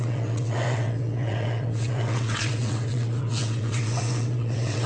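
Soft nasal breathing, a few short breaths a second or so apart, over a steady low electrical hum.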